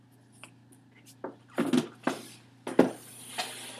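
A large paper poster sheet being pulled off and handled: a few sharp crinkling, flapping rustles with knocks about two and three seconds in, then a longer high sliding rustle near the end.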